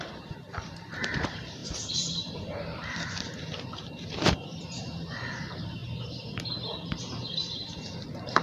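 Birds calling several times in short calls, with two sharp knocks: the loudest about four seconds in and another near the end.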